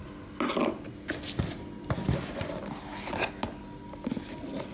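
A plastic measuring cup knocking and scraping against a stainless steel bowl as bicarb soda is tipped in, then powder being poured from a cardboard box into the cup. There are a few sharp knocks, the loudest about half a second in and again about three and a half seconds in, among rustling and scraping.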